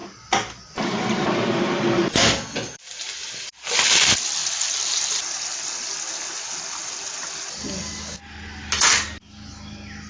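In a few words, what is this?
water tap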